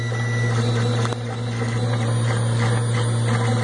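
3D printer running a print: stepper motors driving a 3D-printed plastic gearbox, fitted with a new 5 mm drive shaft and still breaking in, with a steady hum. A thin high tone stops under a second in.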